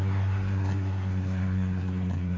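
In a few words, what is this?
4WD engine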